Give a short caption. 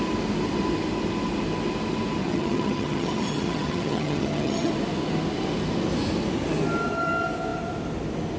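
New York City Subway 7 train of R188 cars pulling into an underground station and braking to a stop. A heavy, steady rumble of steel wheels on rails runs under thin tones that glide down in pitch as the train slows.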